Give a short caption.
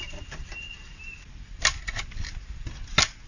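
Bamboo pieces being handled during coop building.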